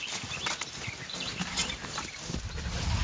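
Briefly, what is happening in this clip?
Farm animals moving about in a pen: scattered rustles and light knocks.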